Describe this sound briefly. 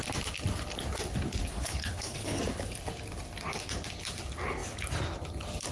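Dogs gnawing a knotted chew bone held in a hand: faint, irregular crunching and scraping of teeth on the chew.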